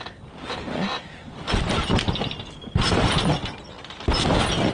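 Trampoline mat and springs creaking and jangling with each bounce of a jumper, three bounces about a second and a quarter apart starting nearly two seconds in, the last carrying him into a flip.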